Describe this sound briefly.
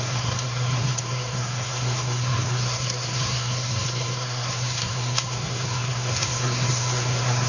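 Kuruma prawns sizzling on a hot teppanyaki steel griddle, with scattered clicks and scrapes of a steel knife and fork on the plate, over a steady low hum.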